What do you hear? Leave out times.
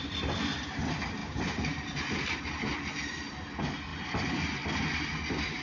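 Passenger train with an electric locomotive running past: wheels knocking and clattering over rail joints and points, with a thin wheel squeal on and off.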